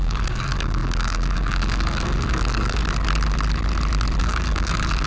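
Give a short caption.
Honda XRV750 Africa Twin's V-twin engine running while the bike rides along, very loud and mixed with heavy wind rumble on the microphone.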